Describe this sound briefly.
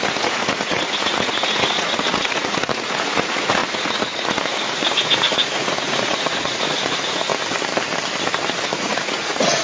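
Heavy rain pouring steadily, a dense even hiss, with a few short high insect trills now and then.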